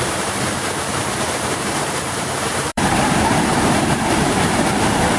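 Steady rush of falling water at a small waterfall. A sudden cut about halfway through, after which the rush is louder and fuller as the cascade plunges into a churning pool.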